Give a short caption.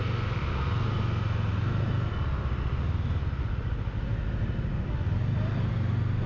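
Rusi Cyclone 400S motorcycle under way at a steady pace: engine and road noise as one constant low rumble with a rushing hiss, loud and even throughout, with no clear revs or gear changes.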